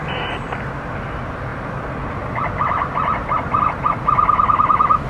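Emergency vehicle horn sounding in short blasts over a steady traffic rumble. The blasts begin irregularly about two and a half seconds in and close up into a rapid stutter near the end.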